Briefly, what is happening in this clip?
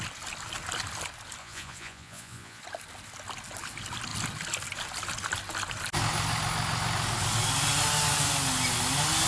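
Light crackling and rustling as flour is poured from its bag into a plastic bowl.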